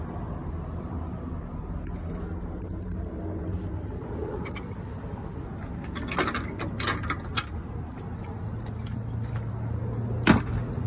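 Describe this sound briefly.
Steady low motor hum.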